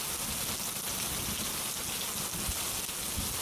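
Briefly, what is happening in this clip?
Steady rain with thunder.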